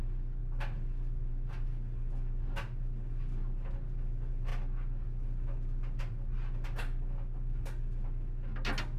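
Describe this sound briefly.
GE Spacemaker DSKS333E clothes dryer running with a steady low hum as its drum tumbles a load of jeans and towels.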